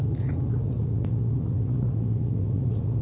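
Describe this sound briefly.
A steady low hum with faint, scattered clicks and taps of a cockatoo and a parrotlet pecking at rice in a plastic tub.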